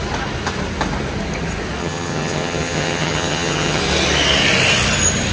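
Street traffic: a motor vehicle's engine running close by over a steady urban background, swelling slightly near the end.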